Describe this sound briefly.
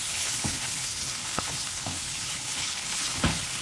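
Chopped tomato, onion and spices sizzling in oil in a non-stick kadai while a wooden spatula stirs them. A few knocks of the spatula against the pan stand out.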